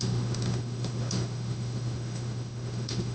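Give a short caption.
A few scattered light clicks and taps of small metal parts being handled and fitted: a titanium knife scale, washer and pivot hardware set in place by hand.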